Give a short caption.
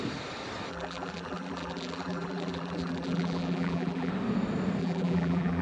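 Continuous roar of city traffic with uneven low rumbling.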